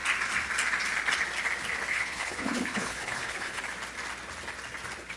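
Audience applauding a speaker's welcome, the clapping slowly dying away toward the end.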